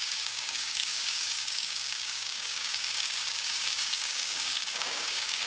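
Two steaks sizzling in clarified butter with garlic cloves in a carbon steel skillet and a cast iron skillet: a steady frying hiss with scattered small pops and crackles.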